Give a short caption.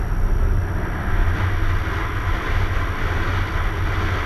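Wind rumbling over a bike-mounted action camera's microphone, with tyre noise on tarmac as a mountain bike rolls along a paved road.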